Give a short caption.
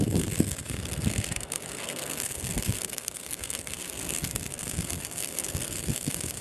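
Wire-feed welding arc sizzling continuously as a seam is run along the joint between two steel shipping-container roofs.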